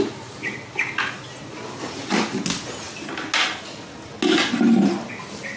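A series of knocks and clatter, the loudest cluster about four and a half seconds in, with short high chirps now and then.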